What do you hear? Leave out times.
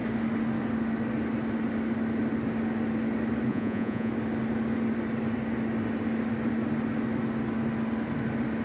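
Large metal lathe running steadily with a strong, even hum as its carbide-insert tool cuts into a rotating steel shaft.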